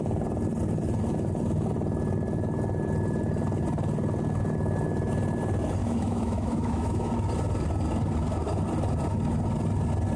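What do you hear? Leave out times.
Helicopter in steady cruising flight heard from inside the cabin: a loud, even drone from the rotors and engine with a thin, constant high whine above it.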